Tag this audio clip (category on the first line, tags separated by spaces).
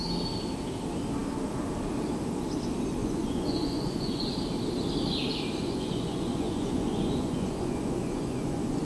Soundscapes > Nature
alice-holt-forest sound-installation field-recording Dendrophone soundscape nature data-to-sound natural-soundscape artistic-intervention weather-data raspberry-pi modified-soundscape phenological-recording